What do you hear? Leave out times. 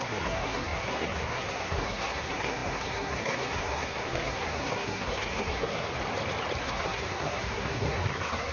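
Water running and splashing over rocks in a shallow rocky stream cascade, a steady rushing sound.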